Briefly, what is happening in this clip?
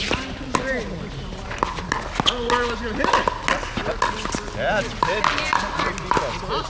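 Irregular sharp pops of pickleball paddles hitting a plastic ball, coming in clusters.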